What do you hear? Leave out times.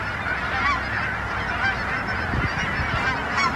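A flock of geese honking, heard faintly as many overlapping calls that go on throughout.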